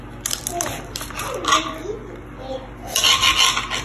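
A stiff paper recipe card being handled and unfolded, with rubbing, rustling strokes. The loudest cluster comes about three seconds in.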